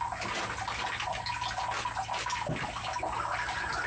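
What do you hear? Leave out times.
Water being poured and splashed during a bath.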